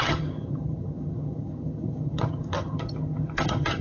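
Several short, sharp clicks and taps of makeup products and brushes being handled: a loud double click just after the start, two lighter taps around the middle, and a quick run of clicks near the end, over a faint low hum.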